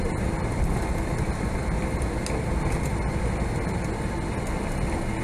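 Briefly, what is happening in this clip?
Steady low rumble inside the cabin of a Boeing 777-300ER rolling on the ground after landing, from its GE90 engines and wheels, with a couple of light bumps.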